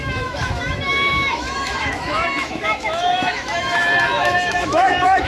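Several voices shouting encouragement to a runner. In the last second the shouts turn loud and quick, about three a second.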